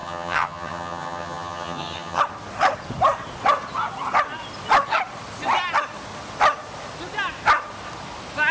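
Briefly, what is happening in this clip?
A dog barking over and over, in quick runs of short, sharp barks with brief gaps between them.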